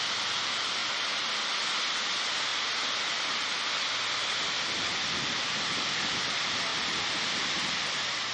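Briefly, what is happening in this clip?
Tall, narrow waterfall plunging into a pool below: a steady rush of falling and splashing water.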